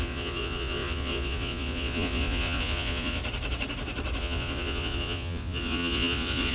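White General's charcoal pencil rubbing on black drawing paper in fast, even back-and-forth shading strokes, laying in tone, with a short pause about five seconds in.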